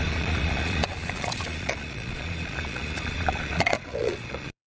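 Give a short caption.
Fish-ball broth simmering in an aluminium cooking pot: a steady bubbling hiss with a few small clicks.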